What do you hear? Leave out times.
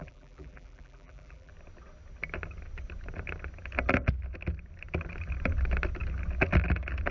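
Water rushing and slapping against the hulls of a NACRA 5.0 sailing catamaran under way, with wind rumbling on the microphone and many short sharp splashes.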